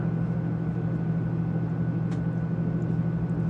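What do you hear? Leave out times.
Steady low hum and rumble inside the cabin of a 500 series Shinkansen (the Hello Kitty train) running along the line.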